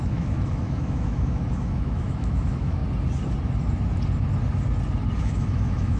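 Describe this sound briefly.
A low rumble slowly growing louder as a train approaches.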